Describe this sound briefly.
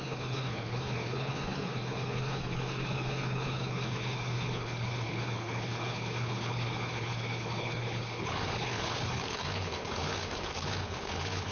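Monster truck engine idling with a steady low drone.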